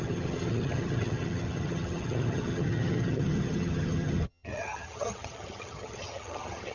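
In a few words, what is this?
outboard motor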